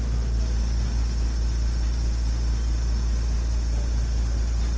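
Diesel engine of a small narrow-gauge train running steadily at low revs, a deep even hum with no change in speed, as the train stands or creeps along the track.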